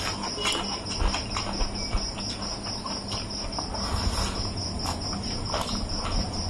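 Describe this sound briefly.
A cricket trilling steadily.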